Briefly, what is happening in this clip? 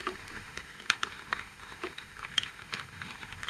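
Rain pattering close to the microphone.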